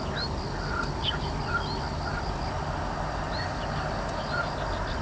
吳江村, Fuli Township - Birds and Traffic Sound
Birds singing, Traffic Sound, Near Highway
Zoom H2n MS+XY